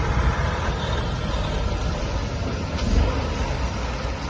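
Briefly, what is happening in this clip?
A Mercedes-Benz truck pulling a loaded car-transporter trailer drives past, giving a steady mix of diesel engine and road noise.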